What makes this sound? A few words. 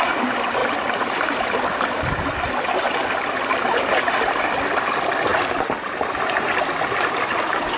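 stream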